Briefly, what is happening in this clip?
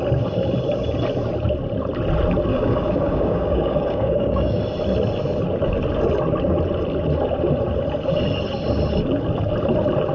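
Heard underwater: a steady low rumble.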